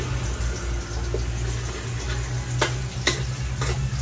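Stir-fried eels sizzling quietly in the pan over a steady low hum, with two sharp clicks about three seconds in.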